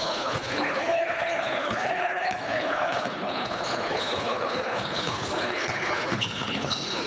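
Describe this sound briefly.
Basketball being dribbled on a gym floor, with voices of players and spectators echoing in a large sports hall.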